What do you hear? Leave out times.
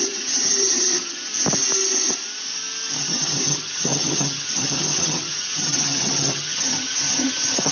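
Angle grinder with an abrasive disc grinding the steel face of a hammer head held in a vise: a high motor whine that wavers as the disc bites and eases, over a steady grinding hiss, with the loudness pulsing.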